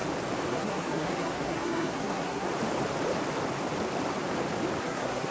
Laguna Negra, Picos de Urbion - Queda de agua, Laguna Negra
Queda de agua na Laguna Negra em Picos de Urbion. Mapa Sonoro do rio Douro. Waterfall at Laguna Negra, Picos de Urbion. Douro River Sound Map.
Covaleda, Soria, Spain, 16 April 2013